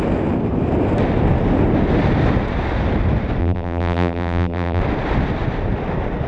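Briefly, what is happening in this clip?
Airflow buffeting the microphone of a camera carried on a paraglider in flight.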